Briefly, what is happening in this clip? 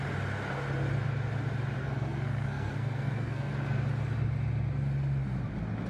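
Diesel engine of a heavy earthmoving machine running steadily under load, with a low drone that rises and falls a little.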